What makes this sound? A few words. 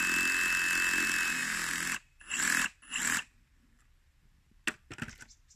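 reciprocating saw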